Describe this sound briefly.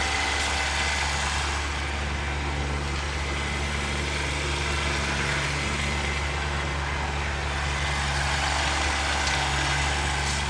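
Kubota BX compact tractor's three-cylinder diesel engine running steadily at a constant speed, a deep drone with a thin high whine over it.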